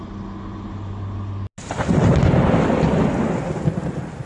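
A steady low hum, then after a sudden break about one and a half seconds in, a loud rumble of thunder with heavy rain, swelling and then slowly fading.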